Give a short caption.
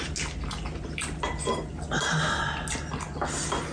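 Eating at the table: chewing, with light clicks of chopsticks and a spoon against ceramic bowls, over a faint steady hum.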